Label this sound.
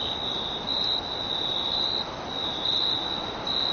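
cricket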